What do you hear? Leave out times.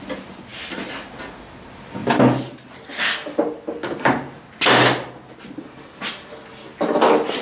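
Painted wooden boards being handled on an OSB sheet: a series of separate wooden knocks and clatters as pieces are picked up and set down.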